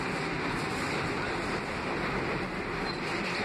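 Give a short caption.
R160 subway car running along the track, heard from inside the car: a steady rumble and rail noise that holds even, with no braking or stop.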